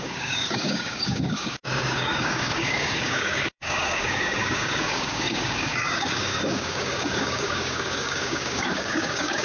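Tractor engine running under way on a rough dirt track, with the body rattling and clattering. The sound cuts out for an instant twice near the start.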